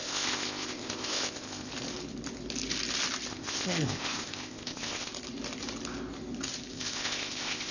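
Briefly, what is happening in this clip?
Thin sheets of pieced kite paper rustling and crinkling in surges as they are lifted, turned over and rolled up by hand.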